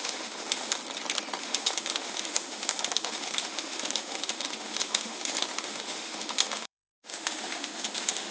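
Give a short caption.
Light rain on a window: a dense, irregular run of quick taps as drops strike the glass, over a steady hiss.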